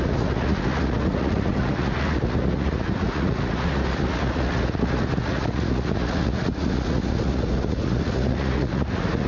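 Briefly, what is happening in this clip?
Steady rush of wind and road noise from a vehicle moving at highway speed, with wind buffeting the microphone.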